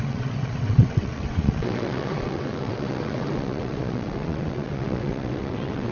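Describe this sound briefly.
Steady road and wind noise of a vehicle driving, with a low rumble underneath.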